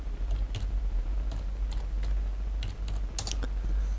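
Computer keyboard being typed on, a run of short, irregular key clicks, over a steady low hum.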